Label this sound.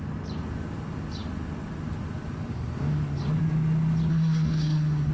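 car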